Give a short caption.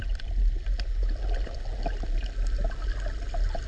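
Underwater sound picked up by a camera held below the surface while snorkelling over a coral reef: a steady, muffled low rumble of moving water, with scattered sharp clicks throughout.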